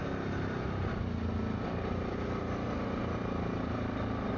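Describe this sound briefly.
ATV engine running under way, with tyre and road noise.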